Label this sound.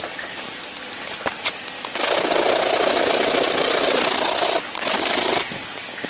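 metal file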